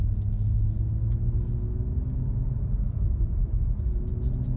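BMW M2's 3.0-litre turbocharged straight-six, heard from inside the cabin while accelerating. The engine note rises, drops back around the middle as the gearbox shifts up, then rises again.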